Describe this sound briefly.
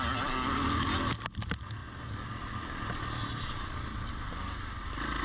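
Vintage motocross bike's engine running hard and revving up and down as it is ridden over a dirt track and up a steep hill, heard close from the bike itself.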